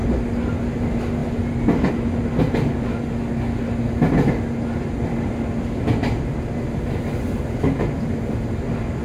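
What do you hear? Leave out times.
Joshin Line electric train running at speed.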